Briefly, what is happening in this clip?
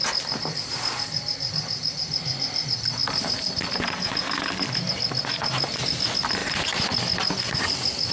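Crickets chirping in a steady, fast-pulsing high trill.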